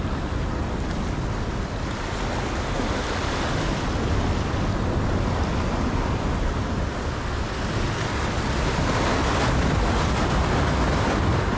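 Ocean surf washing and breaking against the rocks of a jetty, with wind buffeting the microphone; the surf swells louder about nine seconds in.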